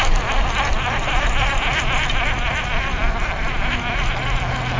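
Baitcasting reel cranked fast on a retrieve, its gears giving a steady buzzing whir, over a low rumble. A low steady hum comes in near the end.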